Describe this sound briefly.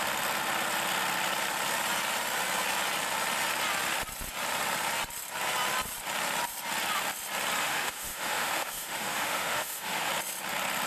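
Belt-driven table saw running steadily.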